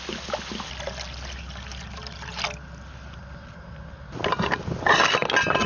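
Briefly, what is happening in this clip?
Frying in a large cast-iron cauldron-lid pan.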